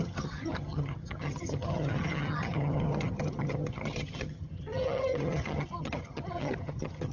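Wheels of a rolling suitcase rattling over rough asphalt as it is pulled along, a continuous stream of small clicks and rumble. A child's voice sounds briefly about four and a half seconds in.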